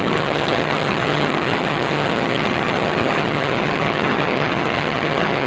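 Steady rushing of a fast river flowing over and around boulders, an even roar of water with no breaks.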